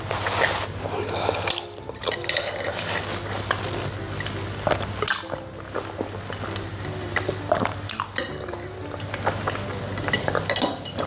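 Close-miked eating sounds: biting into and chewing a rice ball, with many sharp wet mouth clicks and smacks, and a sip through a metal straw around the middle.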